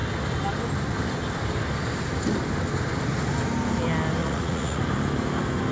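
Steady road traffic noise from a busy city street, with faint distant voices about three and a half seconds in.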